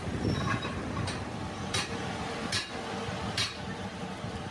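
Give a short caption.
Metal lathe running with a transmission shaft turning under the cutting tool, machining the shaft's repaired end, with a steady mechanical hum.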